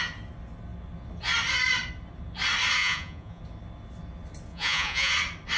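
Cockatoo giving a series of about five short, harsh squawks, each roughly half a second long and spaced a second or so apart.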